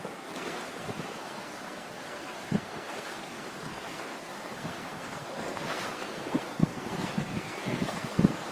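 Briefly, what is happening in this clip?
Sea surf washing steadily in the shallows.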